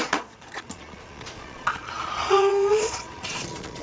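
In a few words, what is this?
whimper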